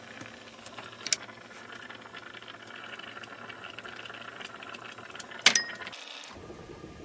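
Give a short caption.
A kitchen knife cutting through a block of tofu, the blade knocking sharply on a wooden cutting board, about half a dozen single strokes. Later, a steady low hum with a few light clatters of kitchenware.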